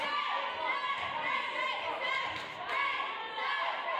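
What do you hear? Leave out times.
A volleyball being hit and thudding during a rally, amid the chatter and calls of many players and spectators echoing in a large gymnasium.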